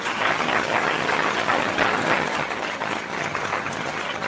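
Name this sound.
applause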